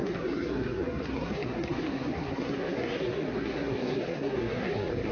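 Steady rush of surf breaking on a sandy beach, with wind rumbling on the microphone.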